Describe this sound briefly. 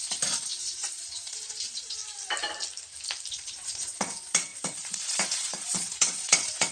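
Sliced onions crackling and sizzling in hot oil in a metal kadhai, with a slotted spoon stirring.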